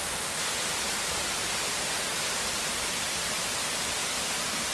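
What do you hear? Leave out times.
Rushing water of a rocky mountain river tumbling over small cascades and rapids below a waterfall: a steady, full hiss.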